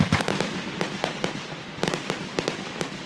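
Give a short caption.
Aerial firework shells bursting in an irregular string of sharp bangs and pops, some in quick clusters.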